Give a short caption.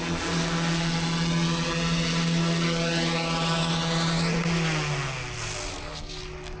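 Eachine E120S micro RC helicopter flying: its electric motor and spinning rotor blades give a steady whine over a rushing hiss.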